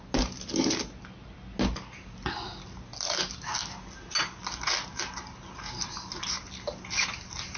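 Close-up eating sounds of a person picking apart cooked crab with her fingers and chewing it: irregular sharp clicks, crunches and wet smacks in short clusters.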